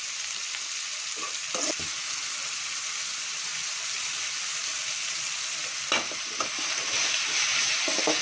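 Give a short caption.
Diced carrots, beans, onion and green chillies sizzling in oil in a steel kadai, with a steady hiss. A perforated steel ladle scrapes and clinks against the pan in two spells of stirring.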